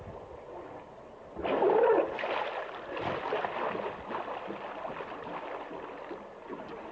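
Hippo in the water: sloshing and gurgling, with a louder gurgling burst about one and a half seconds in.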